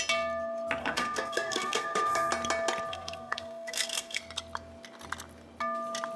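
A set of plastic measuring cups and spoons on a ring clattering as they are handled, a quick irregular run of light clicks and knocks.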